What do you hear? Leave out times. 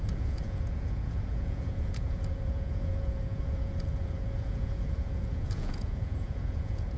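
IC CE school bus cruising at highway speed, heard from inside the cab.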